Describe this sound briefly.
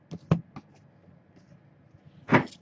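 Cardboard trading card box being opened and its foil card packs handled: irregular crinkling, tearing and sharp clicks.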